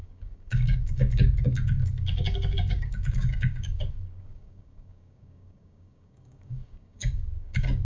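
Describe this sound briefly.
Typing on a computer keyboard: two runs of quick keystrokes.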